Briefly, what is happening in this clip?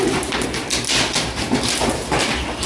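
A paint horse's hooves striking soft arena sand as it is led at a trot, with the handler's footsteps alongside.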